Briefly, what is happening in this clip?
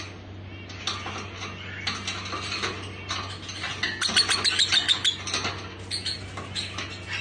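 Caged lovebirds calling: repeated shrill chirps and squawks in short clusters.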